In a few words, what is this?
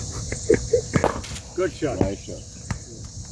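cricket bat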